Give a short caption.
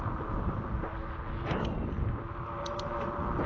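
Wind rushing over the microphone of a camera on a moving bicycle, a heavy low rumble, with car traffic going by on the road alongside.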